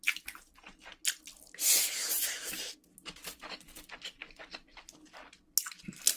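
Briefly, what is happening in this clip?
Close-miked wet chewing and lip-smacking of a mouthful of saucy braised pork and rice, many short moist clicks.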